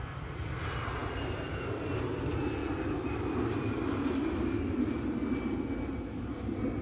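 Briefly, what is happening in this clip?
An airliner's engines passing close by.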